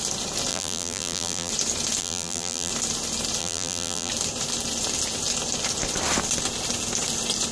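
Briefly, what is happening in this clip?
Meat frying in a pan on a small wood-burning tent stove: a steady high sizzle with fine crackle.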